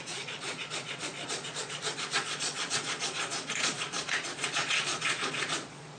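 Cotton bud scrubbing back and forth over the dirty surface of an old oil painting, about five quick scratchy strokes a second. The strokes grow louder partway through and stop shortly before the end. It is a cleaning test to lift smoke grime, which is also taking off some paint.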